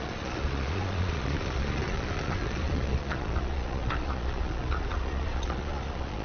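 Steady low rumble of vehicle engines and traffic in a city street, with a few faint short high clicks in the middle.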